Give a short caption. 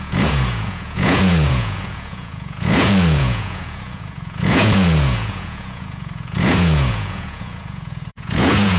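BMW R 1300 GS boxer-twin engine through an Akrapovič titanium slip-on exhaust, revved again and again from idle: about twenty quick throttle blips that fall back to idle.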